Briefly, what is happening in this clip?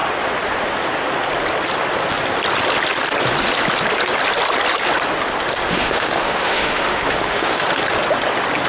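Stream water rushing steadily over a shallow, rocky bed.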